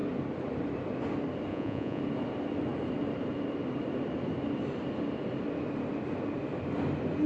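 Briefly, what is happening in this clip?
Alstom R160A subway car running, heard from inside the car: a steady rumble of wheels on rail with a constant low hum.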